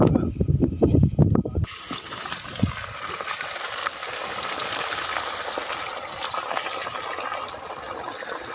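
Wind rumbling on the microphone for about two seconds. Then deep-frying oil sizzles and bubbles steadily in an aluminium pot over a wood fire as pieces of fish fry, with one light knock about two and a half seconds in.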